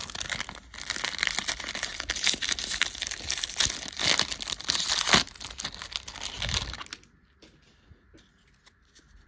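Silver foil wrapper of a 2024 Topps Series 1 baseball card pack being torn open and crinkled by hand: a dense, crackling rustle that stops about seven seconds in.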